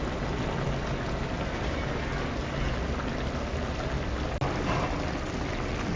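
Pan of chicken thighs simmering in broth on a gas ring, giving a steady bubbling, sizzling hiss. It cuts out for an instant about four and a half seconds in.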